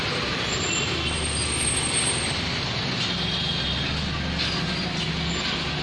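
Steady low rumble and hiss of motor-vehicle traffic.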